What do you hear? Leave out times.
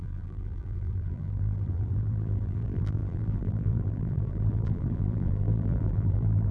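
The naturally aspirated 2.0-litre four-cylinder of a 2012 Mitsubishi Lancer GT-A with a CVT, heard from inside the cabin as the car accelerates.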